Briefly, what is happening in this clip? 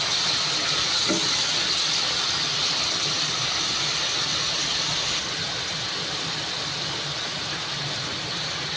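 Hot oil sizzling in a steel pan as ginger, onions and tomatoes fry.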